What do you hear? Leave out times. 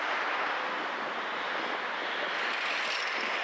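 Road noise of a car being driven on city streets.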